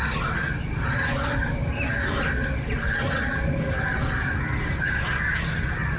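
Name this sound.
birds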